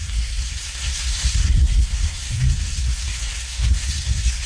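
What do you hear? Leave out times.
Ground beef balls and bacon sizzling steadily on a hot Blackstone flat-top griddle. Wind buffets the microphone in irregular gusts, and these gusts are the loudest part.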